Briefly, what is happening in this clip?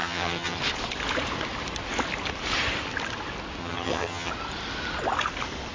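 Hooked crucian carp splashing and thrashing at the water's surface as it is played on a float rod: irregular small splashes and sharp ticks over a steady watery rush.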